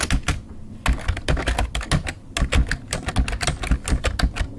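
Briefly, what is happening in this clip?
Rapid typing on a computer keyboard.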